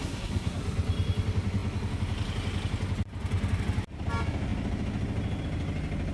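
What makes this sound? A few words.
auto-rickshaw engine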